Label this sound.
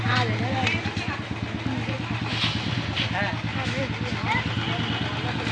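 engine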